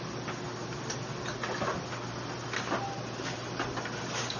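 Popcorn kernels heating in oil in a cooker pot, giving scattered light ticks and crackles at irregular intervals before popping gets going.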